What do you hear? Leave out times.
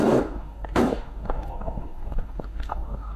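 Instant noodles slurped with chopsticks.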